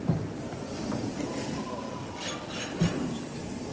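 Steady background noise of a large indoor hall, with two dull thumps, one just after the start and one about three seconds in.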